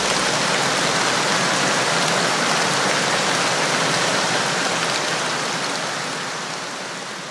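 Steady rushing hiss, like static or rain, that fades away over the last couple of seconds.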